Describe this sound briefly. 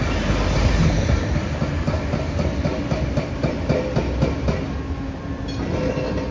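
Street traffic dominated by a tram going by.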